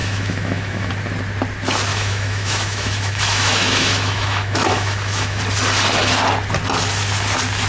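A soaked sponge squeezed and pressed in thick dish-detergent foam, with wet squelching and crackling that swells about three and a half seconds in and again around six seconds, broken by a few sharp clicks. A steady low hum runs underneath.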